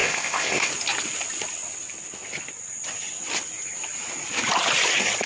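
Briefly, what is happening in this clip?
Steady high-pitched drone of insects in swamp forest.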